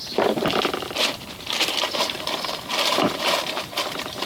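Plastic bag crinkling and rustling as grooming brushes are handled inside it, with a few sharp knocks of the items against each other or the plastic box.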